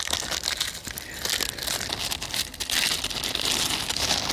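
Clear plastic bag crinkling as it is handled and folded in the hands, a run of irregular crackles.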